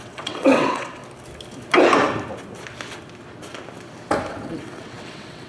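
A turning tool cutting into a banksia pod spinning on a wood lathe, in four short rasping cuts; the second cut is the loudest and the last is faint.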